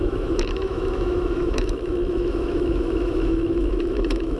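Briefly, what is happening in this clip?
Wind rushing over the microphone and tyres humming on asphalt as a mountain bike descends at speed, a steady loud noise with a hum that drifts slightly in pitch. A few light clicks come through from bumps in the road surface.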